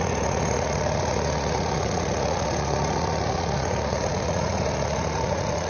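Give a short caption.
Farmtrac 60 Supermaxx tractor's three-cylinder 55 hp diesel engine running steadily at about 1800 rpm in first high gear, under load as it pulls an 11-tine cultivator.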